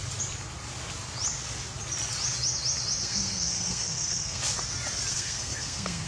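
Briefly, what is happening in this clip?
Forest ambience: a steady low hum.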